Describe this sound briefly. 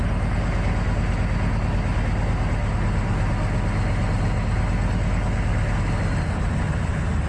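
Loud, steady low rumble of a 1999 GMC 3500 pickup's 6.5 turbo diesel and drivetrain, heard from under the truck by the rear axle.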